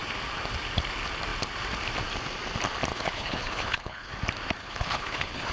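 Water-park waterfall pouring down onto the camera and the water around it: a dense hiss of falling water with sharp drop hits, thinning about three and a half seconds in to a patter of scattered splashes.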